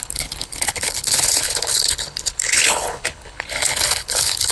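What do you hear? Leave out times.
A metal blade cutting and scraping through bars of dry soap, with small soap cubes crunching and crumbling off. The crisp strokes come in irregular runs.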